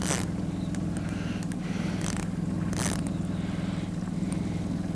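Boat's outboard motor idling with a steady low hum, with three short raspy zips on top, about a third of a second, two and a quarter, and three seconds in.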